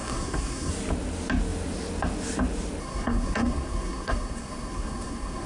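About ten light, sharp clicks at uneven intervals, over a faint steady electrical hum.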